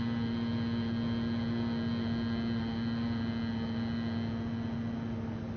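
A man's voice holding the closing "mmm" of an Om chant: one steady low hum with the lips closed, which stops near the end.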